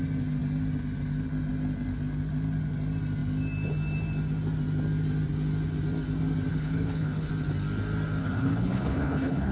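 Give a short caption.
A vehicle engine running steadily.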